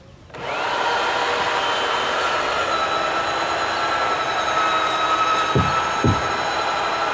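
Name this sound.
power drill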